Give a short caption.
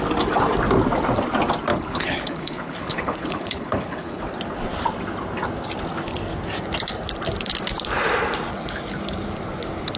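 Fishing from a small boat: scattered sharp clicks and knocks from the spinning reel and the boat, over a faint steady hum.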